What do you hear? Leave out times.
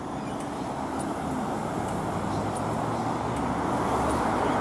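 Road traffic: car tyres and engines growing steadily louder as cars approach and pass close below.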